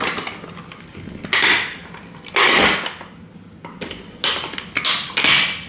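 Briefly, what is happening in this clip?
Vintage tin toy car crumpling under the slow weight of a heavy-soled combat boot: thin sheet metal creaking and crackling with dense, irregular metallic clicks and scrapes, and a few louder cracks.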